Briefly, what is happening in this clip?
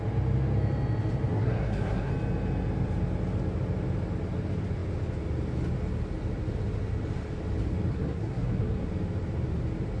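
Cabin noise of a Mercedes-Benz Citaro city bus on the move: its diesel engine running and road rumble heard from inside the passenger saloon.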